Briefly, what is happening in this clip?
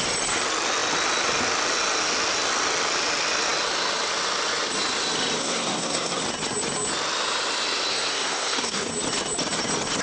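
Corded electric demolition hammer running continuously, its chisel bit rapidly pounding into and breaking up a concrete floor, with a high motor whine over the hammering. The low thudding of the bit in the concrete briefly drops away a few times as the tool is shifted.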